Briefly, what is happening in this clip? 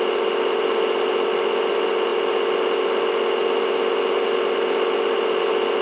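Steady electrical hum with a constant hiss, the background noise of the recording microphone with no one speaking.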